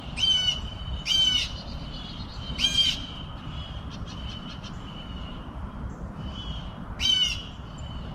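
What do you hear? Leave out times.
A bird calling in short repeated calls, often two in quick succession, about a dozen over the stretch, over a faint steady low background hiss.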